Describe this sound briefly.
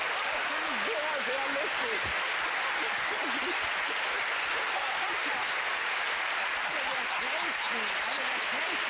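Studio audience applauding steadily and loudly, with some voices mixed in, in approval of a correct answer.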